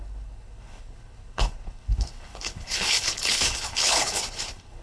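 A foil trading-card pack being torn open and crinkled by hand, a crackly rustle for over a second near the middle. Before it come a sharp click and a low thump; the click is the loudest sound.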